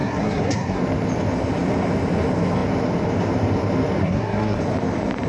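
Five-motor knit-fabric inspection machine running, a steady mechanical rumble and whir from its motors and rollers as fabric is fed through.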